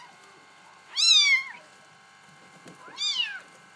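Young Bengal kitten mewing: short, high-pitched cries that rise and then fall in pitch. One is just ending at the start, then two more follow about two seconds apart, the first of them the loudest.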